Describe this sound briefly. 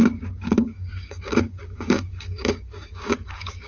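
Fresh freezer frost being bitten and chewed close to the microphone: crisp, crunchy bites in irregular bouts.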